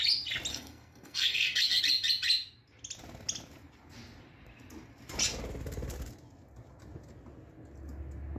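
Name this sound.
budgerigar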